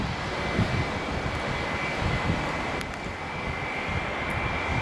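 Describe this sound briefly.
Airbus A319 airliner's twin jet engines running as it rolls along the runway.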